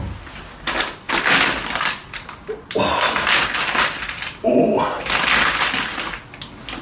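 A man groaning briefly twice, between noisy breaths and rustling, as he straightens up stiffly, acting out a sore back.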